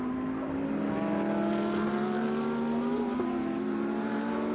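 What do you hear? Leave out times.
GT3 race car engine accelerating, its note climbing slowly and steadily.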